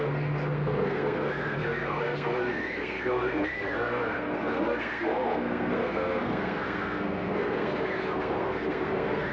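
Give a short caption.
A CB radio's receiver speaker carrying garbled, warbling on-air voices that are hard to make out, with whistling tones over a steady static hiss.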